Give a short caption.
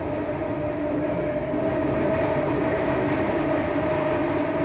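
Detroit People Mover car, driven by linear induction motors, running along its elevated guideway, heard from inside the car.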